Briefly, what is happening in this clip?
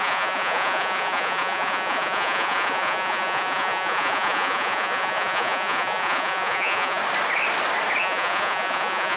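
Steady rushing of a forest stream.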